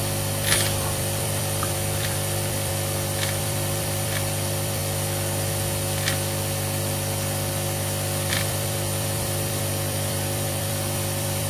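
Aoyue 968 hot air rework station running steadily: a hiss of blown air over a steady hum, with a few faint clicks spaced a couple of seconds apart. The unit is running in with its newly fitted heater element.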